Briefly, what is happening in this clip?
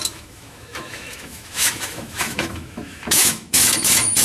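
Metal hand-tool clinks and knocks as a nut is started on the truck's front leaf spring mount, ending in a quick run of about eight sharp clacks.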